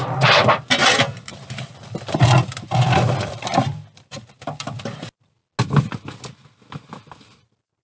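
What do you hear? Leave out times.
Wet clay being pressed and patted by gloved hand onto a sheet-metal stove around the chimney pipe.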